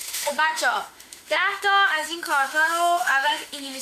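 Speech: a person talking, with a short pause about a second in.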